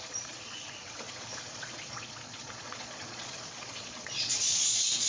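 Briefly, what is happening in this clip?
Thick fish curry bubbling and spitting in a wok, with its oil risen to the surface, and scattered small pops and clicks as it is stirred.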